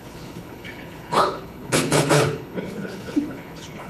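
A man's voice making two short wordless vocal sounds, a brief one about one and a half seconds in and a longer one at about two seconds.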